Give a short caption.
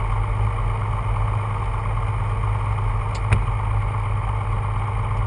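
Rockwell Commander 114's six-cylinder Lycoming IO-540 engine and propeller running at idle during the landing rollout, heard as a steady drone inside the cockpit.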